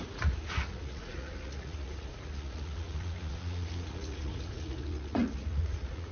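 Water being poured into a kazan of frying meat, vegetables and buckwheat, a low steady pouring wash with a few sharp clicks, the clearest about five seconds in.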